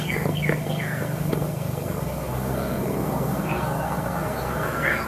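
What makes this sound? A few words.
bird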